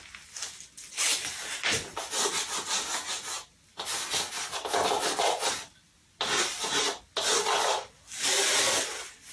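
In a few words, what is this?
pencil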